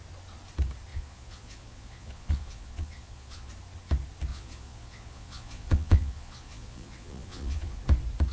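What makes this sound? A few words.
computer mouse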